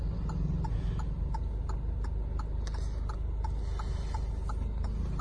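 Indicator flasher ticking evenly, about three ticks a second, over the steady low hum of the Hyundai Verna's 1.6 CRDi four-cylinder diesel idling.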